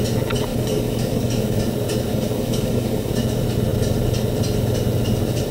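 Steady low room hum with faint, irregular soft ticks from a small paintbrush dabbing paint onto a wooden model airplane.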